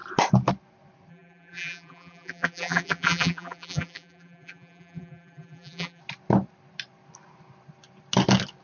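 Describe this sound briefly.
Handling noise from makeup items: scattered clicks, taps and rustles as a compact and brushes are picked up, used and set down. They come in short clusters.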